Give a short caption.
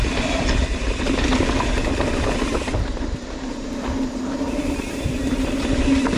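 Mountain bike riding fast down a rough, rocky trail: wind rushing over the camera microphone, tyres rumbling over dirt and rock, and the bike rattling, with a few sharper knocks from hits on the rocks.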